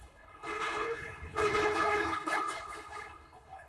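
A vehicle horn sounding twice: a short blast, then a louder, longer one of about a second and a half, each a steady held note.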